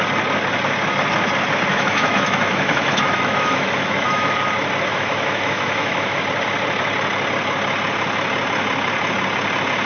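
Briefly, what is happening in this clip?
Cat hydraulic excavator's diesel engine running steadily as it works at a loaded flatbed truck.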